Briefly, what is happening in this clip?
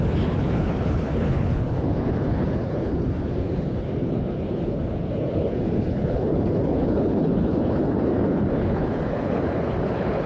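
Ocean surf breaking on a sandy beach, a steady wash that swells and eases, with wind buffeting the microphone.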